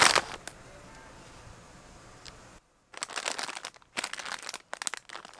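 Plastic packaging crinkling as hands handle wrapped dog treats and a plush toy in its clear plastic bag. It comes in a loud burst at the start and again in a run of shorter crackles through the second half.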